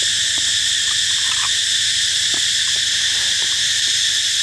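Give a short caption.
Steady, high-pitched insect chorus that does not let up, with a few faint ticks and taps now and then.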